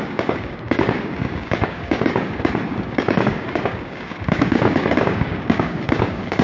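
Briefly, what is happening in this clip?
Aerial fireworks display.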